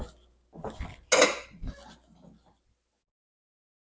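A metal spoon clinking against a ceramic coffee mug and being set down on the kitchen counter: a few short clinks and knocks, the loudest about one and a half seconds in. Then the sound cuts out completely.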